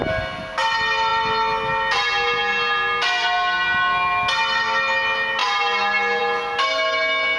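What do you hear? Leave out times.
The five tuned church bells of the Basilica di San Francesco, Bologna (notes D, F, G, A, C), swung electrically in the Bolognese 'doppio' style.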